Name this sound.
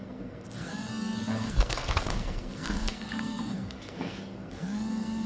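electric motor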